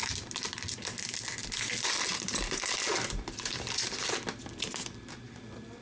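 A hockey card pack's foil wrapper being torn open and crinkled by hand. The crackling stops about a second before the end.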